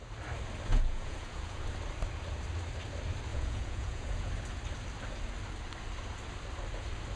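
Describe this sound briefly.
Steady hiss and low rumble of handling noise on a hand-held camera microphone, broken by a few sharp clicks and knocks.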